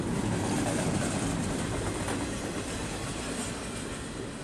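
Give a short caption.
BNSF double-stack container train's well cars rolling past at close range: a steady rumble of steel wheels on rail.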